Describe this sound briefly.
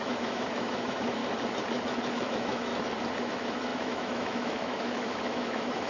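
Old manual milling machine running steadily, with a constant motor-and-drive hum while its cutter mills a metal workpiece.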